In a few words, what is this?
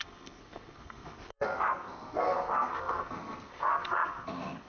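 dog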